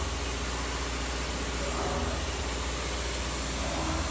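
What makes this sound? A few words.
machinery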